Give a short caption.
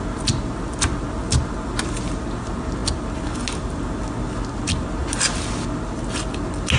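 Clear glitter slime being poked and squished by fingers, giving irregular sharp clicks and pops.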